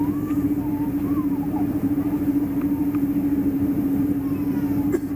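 Boeing 777-200 cabin while taxiing: the jet engines hum steadily at low power, a single strong low drone over a steady rumble.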